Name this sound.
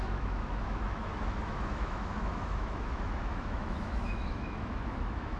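road traffic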